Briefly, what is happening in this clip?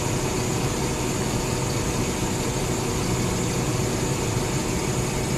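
Garbage truck engine idling steadily, an even mechanical hum with no change in level.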